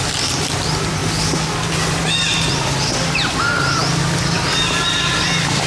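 Short high-pitched animal calls, several falling in pitch, repeated every second or so, over a steady low hum.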